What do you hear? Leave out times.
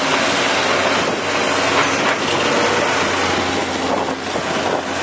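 Diesel engine of heavy earthmoving machinery running under load, with occasional knocks. The machine is a wheeled excavator digging in broken rock.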